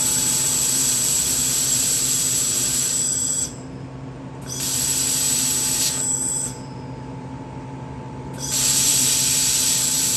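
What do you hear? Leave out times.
Handheld fiber laser welder with automatic filler-wire feed welding carbon steel.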